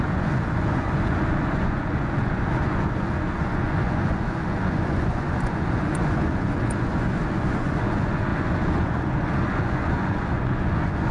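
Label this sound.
car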